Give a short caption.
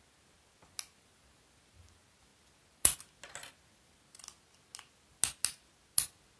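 Plastic K'Nex rods and connectors snapping together and clacking in the hands: irregular sharp clicks.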